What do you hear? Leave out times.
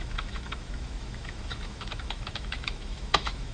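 Typing on a computer keyboard: two quick runs of keystrokes.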